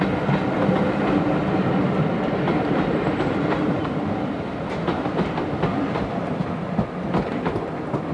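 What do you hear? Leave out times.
GWR Small Prairie 2-6-2 tank engine No. 5542 working a train, its two-cylinder exhaust beating evenly and growing louder as it approaches.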